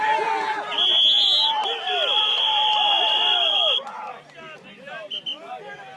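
A whistle blown in one long steady blast of about three seconds, with a short toot near the end, over players shouting during a football circle drill.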